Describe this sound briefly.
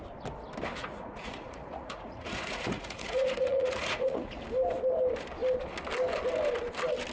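Baking paper rustling and crinkling as it is unrolled into a steel baking tray, with small clicks and knocks of handling.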